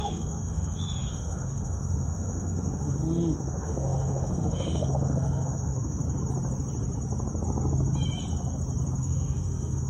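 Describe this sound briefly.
Steady high-pitched drone of insects, with a low rumble underneath and scattered short chirps.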